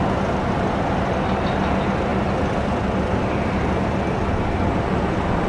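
Noell straddle carrier's diesel engine running steadily with a low hum, amid general container terminal machinery noise.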